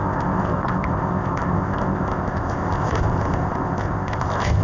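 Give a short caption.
Pedal kayak under way on a lake.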